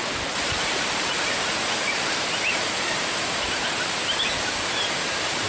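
Steady outdoor background hiss with a few faint, short bird chirps scattered through it.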